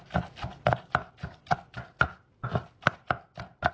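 Wooden pestle pounding cooked fish flesh and chili paste in a clay mortar: a steady run of thuds at about four strokes a second, as the fish is worked into a fine paste.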